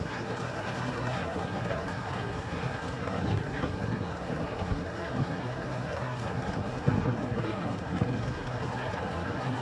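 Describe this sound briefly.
Narrow-gauge locomotive engine running steadily at low revs, with a few sharp clanks.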